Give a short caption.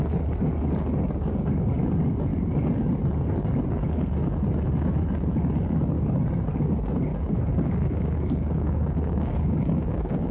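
Jet airliner's engines at takeoff and climb power, heard inside the passenger cabin: a steady, loud, deep rumble with a rush of air.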